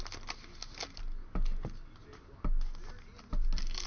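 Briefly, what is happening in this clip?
Foil trading-card pack wrappers being torn open and crinkled by hand: repeated sharp tearing and crinkling, with occasional low thumps.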